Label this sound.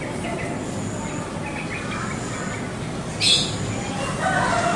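rooster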